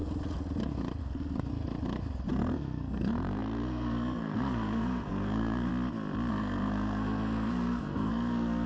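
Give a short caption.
Yamaha Raptor 700R quad's single-cylinder four-stroke engine running loud through a full CT Racing exhaust as the quad is ridden. The engine revs up and drops back repeatedly as the throttle is worked.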